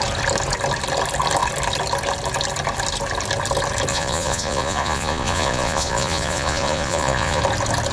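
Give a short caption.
Small tabletop waterfall fountain running steadily, thin streams of water trickling from pot to pot and splashing into the shallow basin below.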